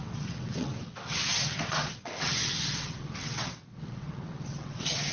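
Christmas tree branches and ribbon rustling in a few short bursts as ribbons are worked onto the tree, over a low steady hum.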